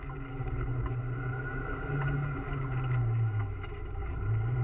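Renault Super 5 GT Turbo's 1.4-litre turbocharged four-cylinder engine at full effort, heard from inside the bare racing cabin. Its pitch climbs and drops several times as the driver changes gear.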